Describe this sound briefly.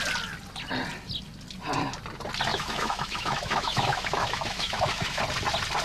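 Water poured out of a clay pot, splashing onto a wet stone slab.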